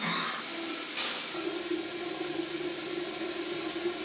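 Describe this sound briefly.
Tap water running into a restroom sink, a steady hiss.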